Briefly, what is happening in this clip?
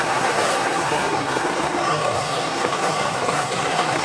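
Whirlpool AWM5145 front-loading washing machine running, a steady motor hum with wet laundry turning in the drum.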